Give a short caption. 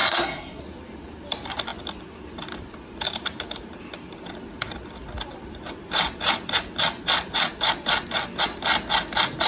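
Small metal clicks from a bolt and washer being fitted and turned into a wooden sofa frame. A few scattered clicks come first.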